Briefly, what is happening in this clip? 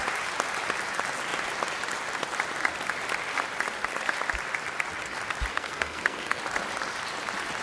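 A concert-hall audience applauding steadily.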